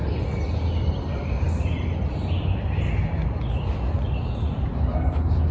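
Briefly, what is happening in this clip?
Backyard ambience.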